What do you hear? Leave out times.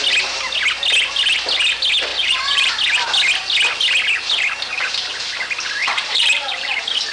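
Several small caged birds chirping rapidly and continuously.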